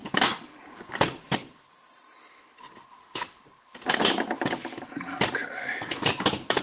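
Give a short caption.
Small metal tools and parts clattering and clinking as they are handled and rummaged through, in irregular bursts with short pauses between them.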